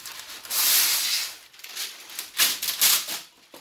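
A sheet of parchment paper being pulled off its roll and torn from the box, crinkling and rustling in two loud bursts: one about a second in, lasting nearly a second, and a shorter one past the middle.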